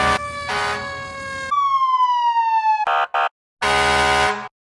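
Fire engine siren: loud blocks of steady tones, then a tone that falls in pitch as the siren winds down about one and a half seconds in, followed by a few more short siren blasts. A brief sharp knock comes near the end.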